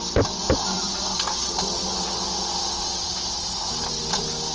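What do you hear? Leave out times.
High-pressure drain jetter running: a steady motor-and-pump hum under a hiss of water spray, with scattered sharp knocks and clicks.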